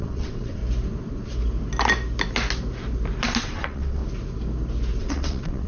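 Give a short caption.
Metal tongs and dishes clinking a few times against a stainless steel bowl and a glass food container.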